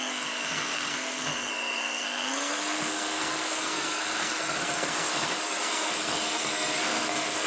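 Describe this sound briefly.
Electric hand mixer running steadily, its twin beaters churning a thick batter of margarine, egg yolks and fermented cassava in a stainless steel bowl.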